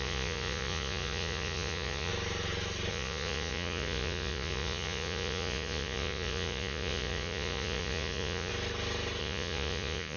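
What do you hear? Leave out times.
An engine running at idle with an even pulse.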